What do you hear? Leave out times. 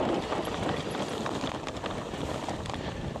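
Rocky Mountain Altitude PowerPlay e-mountain bike descending dusty, loose singletrack.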